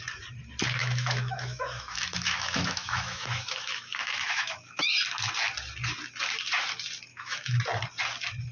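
Eight-day-old puppies whimpering and squeaking as they crawl around their mother, with a short high squeal about four and a half seconds in.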